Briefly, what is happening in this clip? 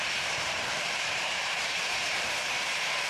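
Airbus A320-214's twin CFM56-5B turbofan engines at taxi power.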